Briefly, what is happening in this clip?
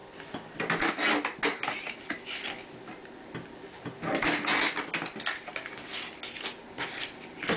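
Fiskars sliding paper trimmer cutting sheets of watercolor paper: the blade carriage scrapes along its rail in several short cutting strokes, with paper rustling as the strips are shifted between cuts.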